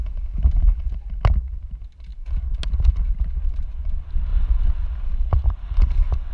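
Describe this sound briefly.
Ride-along sound of a bike going fast down a bumpy dirt trail: steady wind rumble on the microphone, with frequent knocks and rattles from the bike over bumps.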